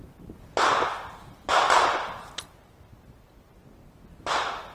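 Three shotgun shots: the first two about a second apart, the third about three seconds later. Each has a short fading tail.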